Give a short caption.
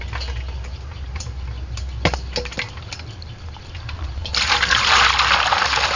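Live magur catfish flapping against a stainless-steel bowl, making a few sharp taps.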